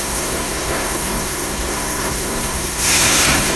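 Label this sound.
sparkler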